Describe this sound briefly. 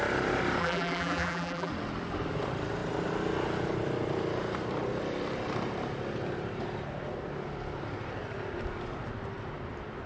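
City street traffic: cars and motor scooters passing one after another.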